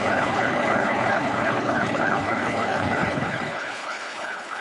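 First Great Western InterCity 125 (HST) diesel power car running as the train moves away, fading out quickly about three and a half seconds in. Under it, a high warbling tone rising and falling about twice a second carries on throughout.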